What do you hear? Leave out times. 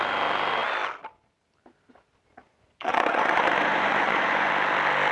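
FLEX 24V cordless reciprocating saw cutting through wooden lumber, its blade sawing steadily.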